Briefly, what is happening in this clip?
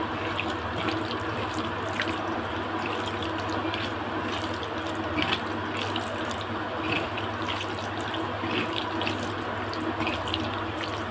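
A hand squishing and kneading raw beef with a wet spice-and-yogurt marinade in a steel colander: scattered small wet clicks over a steady hiss and faint hum.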